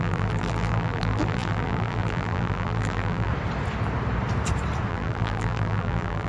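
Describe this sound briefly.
Labradors drinking from a bowl: faint scattered lapping clicks and splashes over a steady low rumble.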